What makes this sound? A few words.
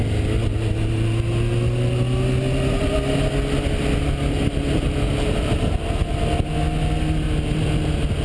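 motorcycle engine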